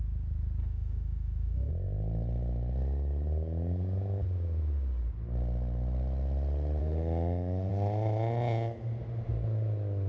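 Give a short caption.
Exhaust of an Alfa Romeo 159's 1750 TBi turbocharged four-cylinder, heard right at the tailpipe: an aftermarket downpipe, with the mid-silencer replaced by a Vibrant resonator. The engine revs up through the gears.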